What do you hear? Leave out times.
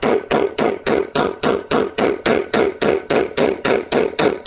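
Hammer blows on a heavy steel punch, driving the old wooden handle out of the eye of a ball-peen hammer head. Sharp metallic strikes, each ringing briefly: a single blow, a quick group of five.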